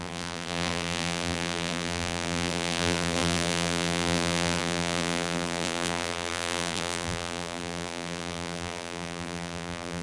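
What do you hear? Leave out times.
Waves washing on the shore.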